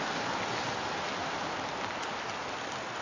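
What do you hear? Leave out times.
Steady rain falling on the pine branches and leaf litter, with a few drops ticking now and then.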